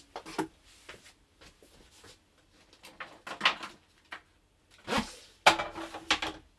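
Rummaging for a tool in a workshop: tool-chest drawers opening and shutting and tools knocking. It comes as several separate clatters, the loudest about five seconds in.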